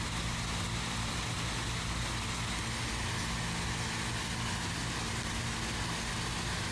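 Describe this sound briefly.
A steady low hum with a faint hiss, like a motor or fan running in the background.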